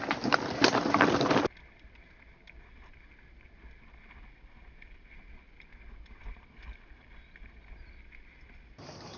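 Mountain bike clattering over a rocky trail, tyres and frame rattling on loose stones. About one and a half seconds in it cuts to a much quieter low wind rumble on the microphone, with faint ticks.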